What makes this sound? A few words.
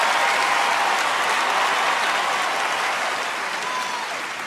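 audience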